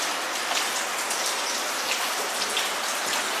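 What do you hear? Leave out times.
Footsteps crunching and scuffing on wet gravel in a concrete tunnel, many small irregular ticks over a steady hiss.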